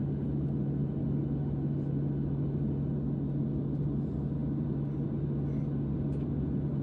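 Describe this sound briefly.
Steady drone inside an airliner cabin with a strong low hum, heard while the aircraft is being de-iced.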